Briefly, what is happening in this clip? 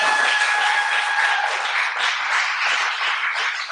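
Audience applauding and cheering.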